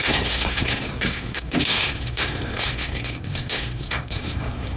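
Steel tape measure being pulled out and handled: a quick run of sharp metallic clicks and rattles that thins out near the end.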